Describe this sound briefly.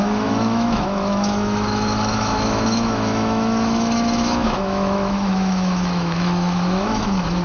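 Renault Clio F2000 rally car's 2-litre four-cylinder engine at full stage pace, heard from inside the cabin. The revs climb and drop sharply again and again as it shifts gears and lifts or brakes for corners.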